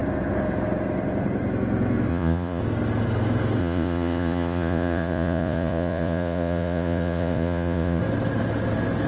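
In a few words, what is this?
metal lathe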